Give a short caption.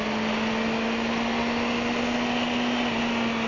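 Motorcycle engine running under way.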